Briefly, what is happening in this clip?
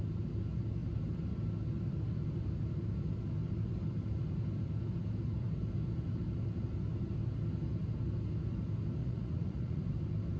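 Steady cabin noise inside a Boeing 777-200 in flight: a loud, even rumble of the engines and the airflow, with a faint steady high tone over it.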